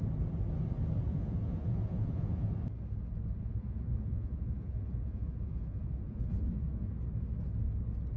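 Steady road and engine rumble inside a moving car's cabin at speed. About two and a half seconds in it abruptly changes to a duller, less hissy rumble, where one driving clip cuts to another.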